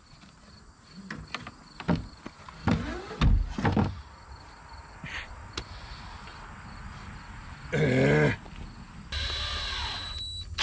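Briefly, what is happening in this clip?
Plywood coop door and boards knocking and scraping, with many sharp wooden clicks. Later a DeWalt cordless drill whirs in two short runs, driving a screw into the plywood.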